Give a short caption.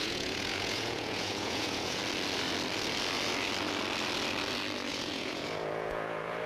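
A pack of racing motorcycles at full throttle.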